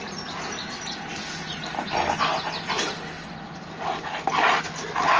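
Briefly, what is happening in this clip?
Dogs barking and yipping in play.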